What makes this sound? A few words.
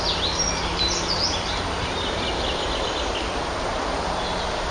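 buzzing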